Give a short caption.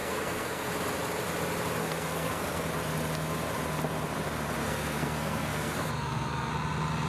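Kubota M6040SU tractor's four-cylinder diesel engine running steadily as the tractor works through deep paddy mud.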